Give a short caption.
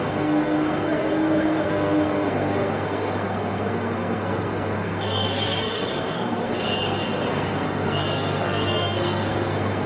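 Steady room noise of a lecture hall: an even hum and hiss with a low droning tone underneath, no speech.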